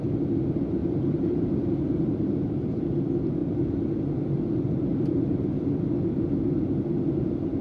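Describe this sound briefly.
Steady cabin noise inside a Boeing 737-800 in flight: its CFM56-7B jet engines and the airflow over the fuselage as a constant low drone.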